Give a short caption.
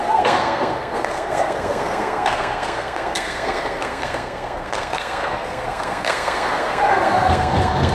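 Ice hockey play: skate blades scraping and cutting the ice, with frequent sharp clacks of sticks and puck and players shouting now and then.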